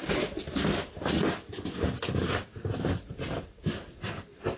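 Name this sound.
footsteps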